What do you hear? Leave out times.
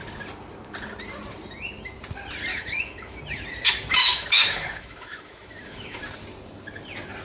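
A flock of rainbow lorikeets chattering and screeching as they feed and squabble.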